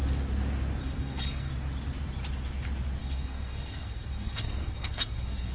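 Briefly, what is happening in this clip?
House sparrows chirping in short, scattered notes while they feed.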